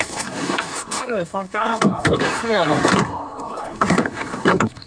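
A person talking, the words not clear, followed by a couple of short knocks near the end.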